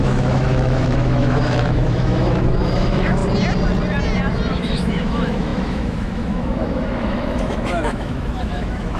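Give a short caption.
Propeller airplane flying past.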